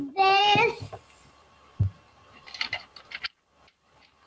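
A child's short drawn-out vocal sound, then a low thump and scattered clicks and rustles, heard through a video-call microphone.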